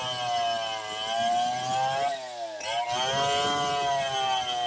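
Two-stroke Stihl chainsaw running at high revs while cutting through a thick log, its pitch wavering under the load. About halfway through, the pitch briefly drops and then climbs back.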